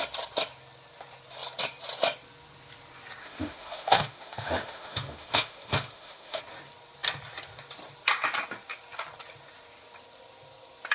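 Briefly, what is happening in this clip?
Handling noise of a small homemade DC-motor hand drill and its wires.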